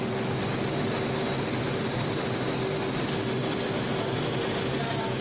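Steady mechanical running noise with a constant hum, from a steam-heated cooking kettle with its motor-driven stirrer turning a thick batch.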